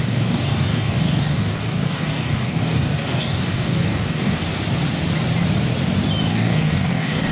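Cars driving through floodwater on a street: a steady rush of engines and water pushed aside by the tyres.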